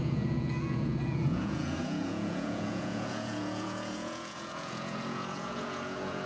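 A 2007 Chevrolet Trailblazer SS's 6.0-litre V8 and a pickup truck's engine holding steady revs on a drag strip's starting line, then launching together a little under one and a half seconds in. Both engines rise in pitch as the vehicles pull away down the quarter mile.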